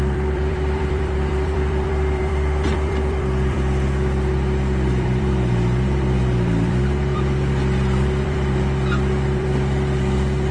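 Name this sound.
RC loader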